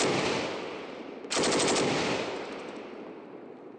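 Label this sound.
machine gun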